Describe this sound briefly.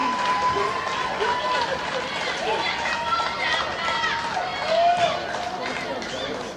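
Voices on a football pitch shouting and calling out in celebration of a goal, including a few long, drawn-out high calls.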